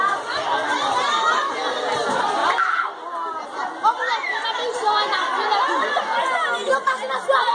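A crowd of children and adults chattering and talking over one another, with many overlapping high-pitched children's voices.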